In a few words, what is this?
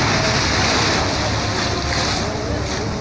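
waves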